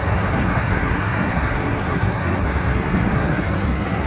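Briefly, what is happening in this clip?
Steady, even rumble of a distant jet airliner's engines as it climbs away after takeoff.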